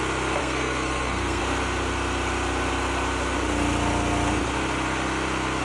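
Small gasoline engine running steadily, driving the hydraulic pump of a homemade log splitter. Its note shifts slightly a couple of times as the splitter's valve is worked.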